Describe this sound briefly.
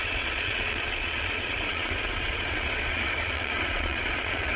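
Lesli Feuerschwert, a sword-shaped Bengal flare (F1 youth firework fountain), burning with a steady hiss.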